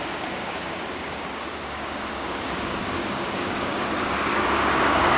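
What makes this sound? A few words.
road traffic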